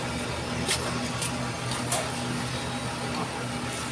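Diesel engine idling steadily with a low, even hum, with a few sharp taps about a second and two seconds in.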